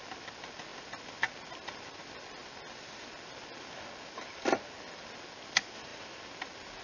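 A plastic craft tray being handled on the desk: light scattered clicks and taps, a louder knock just before four and a half seconds in and a sharp click about a second later, over a steady faint hiss.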